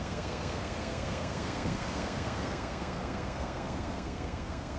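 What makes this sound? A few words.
wind and waves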